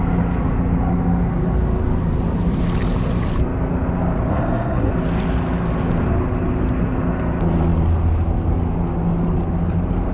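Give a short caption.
Outboard motor on a small open fishing boat running steadily, a low drone with a constant pitch.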